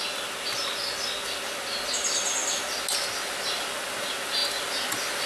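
Hot air rework station blowing steadily, a hiss with a faint hum, while it heats the faulty 3.3 V regulator to desolder it from the circuit board. Short high chirps come and go, and a single sharp click sounds about two and a half seconds in.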